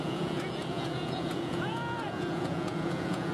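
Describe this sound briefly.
Many motorcycle engines running together alongside a horse-drawn tonga race, with men shouting and calling over them.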